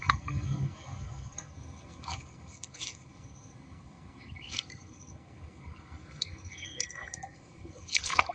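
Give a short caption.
Hands splashing and sloshing in shallow muddy water while scrubbing a plastic toy excavator clean.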